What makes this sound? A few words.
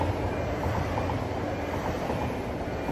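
train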